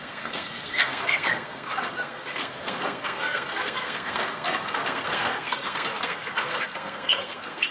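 Steel tracks of a Hitachi mini excavator clanking and rattling as it crawls along a steel trailer deck, a quick irregular run of metal knocks from about half a second in.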